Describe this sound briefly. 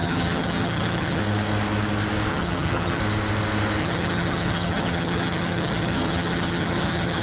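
Electric motor and spinning propeller of a Multiplex Moviestar RC plane, heard from a camera on board: a steady drone over rushing air. A thin high whine rises and falls a few times.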